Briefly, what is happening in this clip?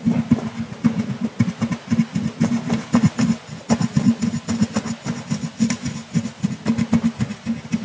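Thin brush stroked back and forth against a microphone's mesh grille.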